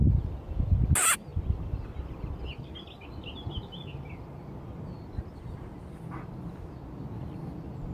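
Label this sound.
birds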